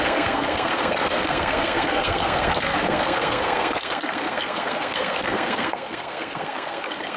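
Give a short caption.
Steady rush of running water.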